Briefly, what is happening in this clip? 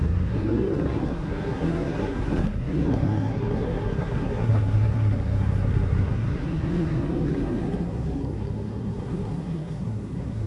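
BMW F 850 GS motorcycle's parallel-twin engine running under way on a gravel road, with tyre noise on the loose stones.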